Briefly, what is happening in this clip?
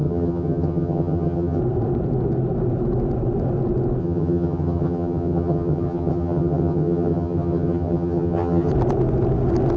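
Steady rush of wind on a bike-mounted camera's microphone, with tyre rumble from a gravel bike rolling fast over a wet gravel road.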